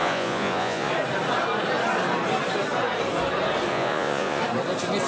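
Babble of many overlapping conversations: a room full of people talking in pairs at the same time, with no single voice standing out.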